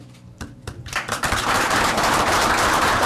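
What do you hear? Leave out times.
Audience applauding: a few scattered claps.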